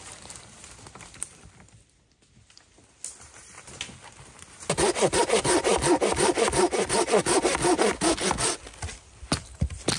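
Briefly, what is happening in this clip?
Small hand saw cutting through dry deadwood.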